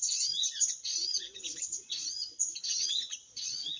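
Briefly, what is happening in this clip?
Recorded bird calls played as a lure for lime-stick trapping.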